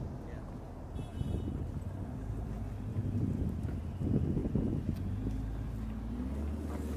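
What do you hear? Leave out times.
Lamborghini Urus twin-turbo V8 running as the SUV pulls away.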